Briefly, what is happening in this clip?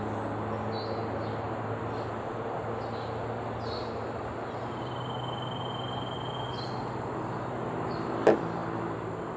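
Steady outdoor background noise with a low hum and faint high chirps.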